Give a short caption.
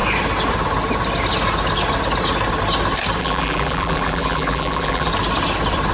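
Steady outdoor background hiss with a faint constant hum, broken by a few sharp short clicks and faint bird chirps.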